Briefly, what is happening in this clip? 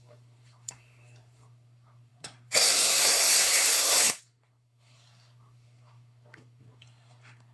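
Scattered small clicks and taps of hand work on a Stihl MS 180 C chainsaw's housing over a steady low hum.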